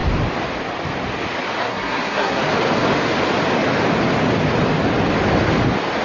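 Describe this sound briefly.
Ocean surf: breaking waves make a continuous rushing wash, with wind on the microphone.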